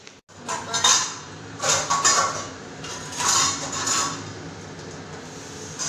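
A metal spatula clinking and scraping against a stainless-steel karahi as thick chicken curry is stirred, in several clattering bursts.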